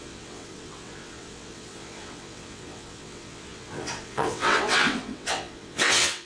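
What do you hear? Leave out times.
Pneumatic 18-gauge brad nailer firing brads into pallet-wood boards.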